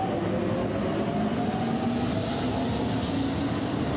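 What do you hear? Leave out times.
Keikyu electric train pulling out, its traction motors whining in several tones that rise steadily in pitch as it accelerates.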